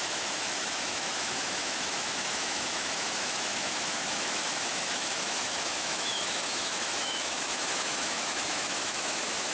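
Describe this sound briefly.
Small birds chirping in short separate calls over a quiet background.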